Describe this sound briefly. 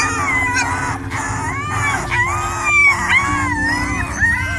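Several young puppies whining and squealing, high wavering cries coming one after another without a break.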